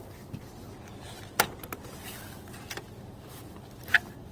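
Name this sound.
electric scooter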